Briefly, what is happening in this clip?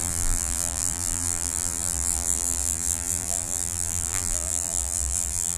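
Steady, high-pitched insect chirring, with a low rumble of outdoor ambience underneath.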